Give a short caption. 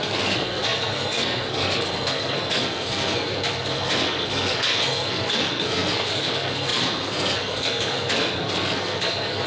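Brehmer semi-automatic book-block sewing machine running, a steady rhythmic mechanical clatter of its sewing cycle over a thin steady whine.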